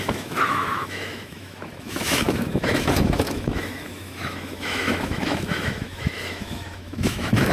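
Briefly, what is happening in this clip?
Mountain bike riding a dirt trail: steady tyre and rolling noise that swells and eases with the terrain, with frequent knocks and rattles from the bike over bumps.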